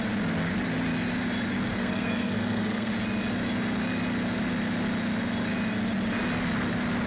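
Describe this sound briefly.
Brushless motors and propellers of a TBS Discovery quadcopter in flight, heard from its onboard camera: a loud steady buzzing hum with a hiss of air rush.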